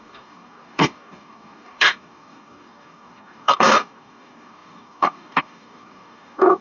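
Kitchen clatter: about six short knocks and clinks of items being handled and set down at the counter, roughly a second apart, one of them a quick double. A faint steady hum runs underneath.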